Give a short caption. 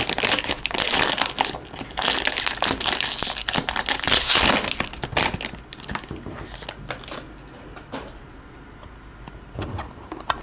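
Plastic wrapper of a hockey card box torn off and crinkled by hand in several rustling bursts, with a couple of sharp snaps.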